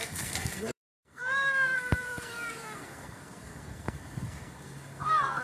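A long, high-pitched voice call, held for over a second and slowly falling in pitch, follows a brief total dropout of the sound; a shorter rising-and-falling call comes near the end over a low steady hum.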